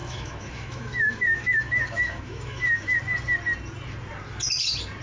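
Canary chirping in two quick runs of about five short, evenly spaced chirps, with a brief rustle near the end and a steady low hum underneath.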